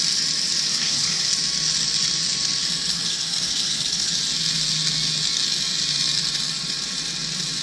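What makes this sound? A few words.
hiss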